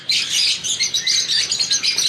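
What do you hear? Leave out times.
A flock of lutino parrots in an aviary chirping and chattering continuously.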